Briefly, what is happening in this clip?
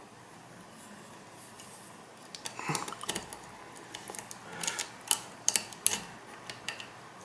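A lock pick and tension tool bent from a metal hairclip working inside a small cam lock as it is being picked: faint, irregular metallic clicks and ticks with a few short scrapes.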